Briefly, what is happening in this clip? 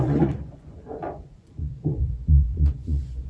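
Siemens front-loading washing machine in a wash cycle: water sloshing in the turning drum in repeated swishes over the low hum of the motor.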